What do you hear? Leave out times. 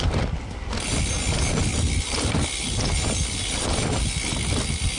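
Bicycle rolling along at riding speed, heard from a handlebar-mounted phone.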